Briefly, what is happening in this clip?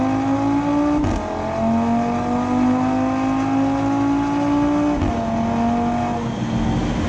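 Stage 2 Audi RS3's turbocharged 2.5-litre five-cylinder, with downpipes and midpipes, revving hard on a chassis dyno. Its pitch climbs and drops back suddenly a few times.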